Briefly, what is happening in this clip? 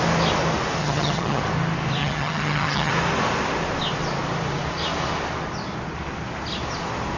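A Rio Yachts Daytona 50 motor yacht's engines run with a low drone and a rush of water, slowly fading. A small bird chirps repeatedly throughout, each chirp short and falling in pitch.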